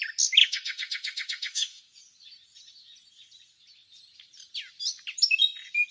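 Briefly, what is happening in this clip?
Nightingale singing.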